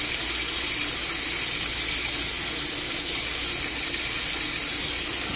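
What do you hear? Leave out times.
Kitchen faucet running steadily into a metal sink, the stream splashing over raw chicken gizzards being rinsed by hand under it.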